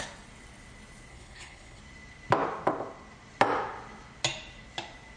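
About six sharp clinks and knocks of a stainless steel milk pitcher and a cup being handled and set down after steaming milk, each with a brief metallic ring; the two loudest come about two and a half and three and a half seconds in.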